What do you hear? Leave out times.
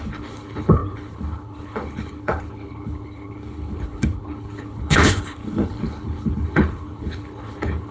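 Knife cutting a raw sweet potato into wedges on a wooden chopping board: irregular knocks of the blade striking the board.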